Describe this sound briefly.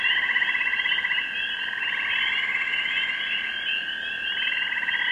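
Night-time spring chorus of frogs.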